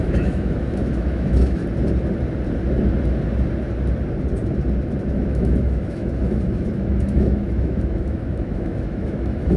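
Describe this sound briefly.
Steady low engine and road rumble heard from inside a moving coach bus, with a few brief light rattles.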